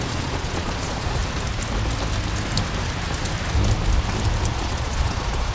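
Steady outdoor hiss with many scattered faint ticks, over a low rumble.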